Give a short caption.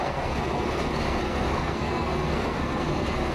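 Large drum wood chipper and its diesel engine running steadily under load.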